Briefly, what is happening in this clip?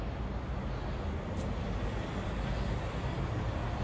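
Road traffic noise from a busy city street: a steady rumble of passing cars and vans.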